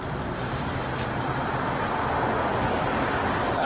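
Steady street traffic noise, growing slightly louder toward the end of the stretch.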